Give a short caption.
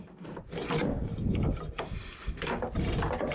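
Steel tie-down chains clinking and rattling as they are handled and dragged across a wooden trailer deck.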